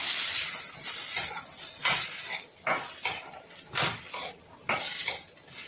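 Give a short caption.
A steel spoon stirring diced vegetables in a stainless steel kadai over a gas flame, scraping and clinking against the pan while the vegetables sizzle in oil.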